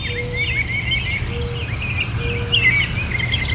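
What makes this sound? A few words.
birds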